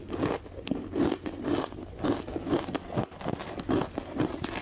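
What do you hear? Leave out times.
Matcha-flavoured shaved ice being bitten and chewed.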